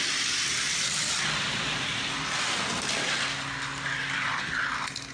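Three die-cast toy cars rolling fast down a plastic drag-race track, a loud rolling rattle that eases and swells again before fading out. A couple of sharp clicks come about four and a half seconds in, over a faint steady hum.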